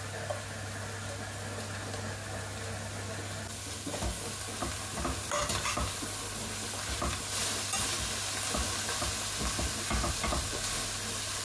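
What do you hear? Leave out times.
Food frying in a pan with a steady sizzle.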